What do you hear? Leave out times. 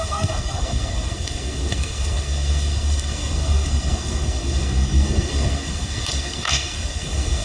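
Beach volleyballs being struck by players' hands and arms.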